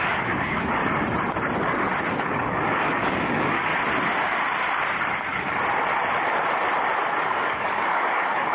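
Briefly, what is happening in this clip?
Steady rushing noise of skiing downhill while filming: skis sliding over the snow, with wind on the microphone.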